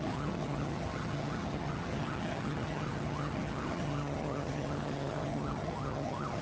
Sec., Zhongyang Rd., Tucheng Dist., New Taipei City - Traffic Sound
Traffic Sound
Zoom H4n +Rode NT4